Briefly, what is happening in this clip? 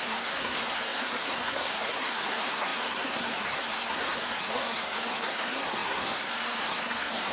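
Shallow rocky creek flowing steadily: an even, unbroken rush of running water.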